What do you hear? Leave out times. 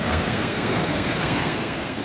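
Sea surf breaking and washing over the rocks of a breakwater.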